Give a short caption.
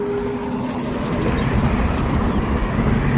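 A car driving past on the street.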